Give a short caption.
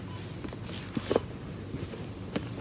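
Supermarket ambience: a steady low hum under scattered clicks, knocks and rustles, with footsteps.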